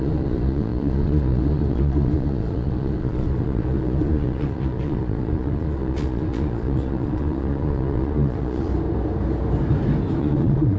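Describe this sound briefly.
Steady hum from an MVB NGT8D low-floor articulated tram, no. 1304, with a few faint clicks.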